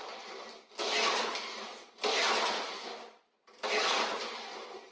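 Recoil starter rope on a Snapper Hi Vac's old Tecumseh engine pulled four times, each pull cranking the engine over in a short burst that fades, without it catching. The engine won't start, and the owner suspects junk in the cylinder head.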